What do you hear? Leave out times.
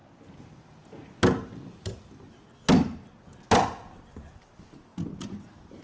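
Framing hammer driving nails by hand into a wooden 2x4 stud, about seven sharp blows at uneven intervals, a few of them lighter taps.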